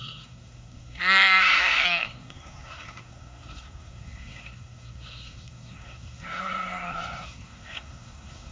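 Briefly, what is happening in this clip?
Sheep bleating: a few long bleats, two of them loud, with shorter, fainter bleats between.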